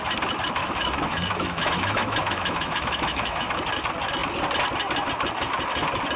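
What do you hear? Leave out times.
Several hit-and-miss stationary gas engines running at once, their firing strokes overlapping in a dense, steady run of pops and clicks.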